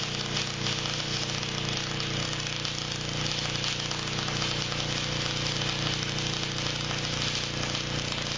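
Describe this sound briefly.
Engine-driven generator running steadily.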